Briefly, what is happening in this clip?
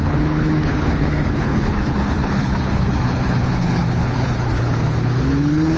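Snowmobile engine running at trail speed, heard from on board, its pitch rising sharply several times as the throttle is opened and holding steady in between, over a steady rushing noise.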